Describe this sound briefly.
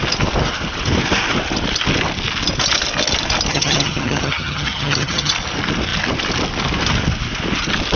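Mountain bike riding fast down a dirt trail: tyres rolling and crunching over dirt and small stones, the bike rattling and clicking over bumps, with wind rumbling on the microphone.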